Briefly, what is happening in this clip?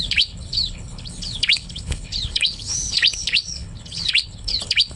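Bar-winged prinia (ciblek) calling: rapid runs of short, sharp, high chirps, each sweeping downward, with brief pauses between runs.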